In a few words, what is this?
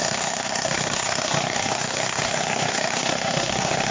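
boat engine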